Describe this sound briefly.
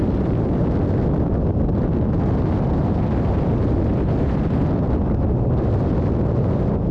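Steady, loud wind rushing over the microphone of a camera on a moving motorcycle at road speed, a low roar that buries most of the engine and tyre sound.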